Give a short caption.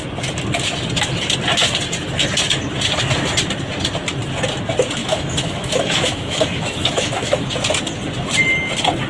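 Domestic pigeons cooing continuously in their cages, with many small clicks and scuffs throughout.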